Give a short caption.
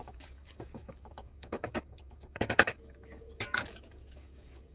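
Kitchen handling noises at an aluminium pan: taps and clatter with a busy rustling stretch as shredded daikon and carrot go into the hot liquid and are stirred with a wooden spatula.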